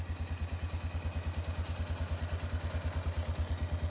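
An engine idling with a fast, even low putter.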